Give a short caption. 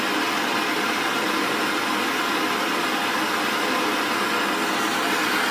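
Vortex brazing torch burning MAP-X gas, its flame running with a steady hiss as it is held on a rusted steel part.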